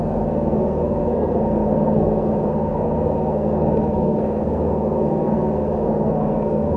Newport, RI, USA - Boat Sounds
Motor sound from a taxi boat.
Recorded with a contact mic.